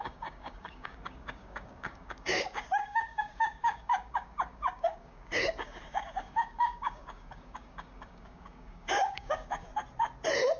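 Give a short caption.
A person laughing hard in about four bouts of quick, rhythmic pulses, each bout starting with a sharp gasp.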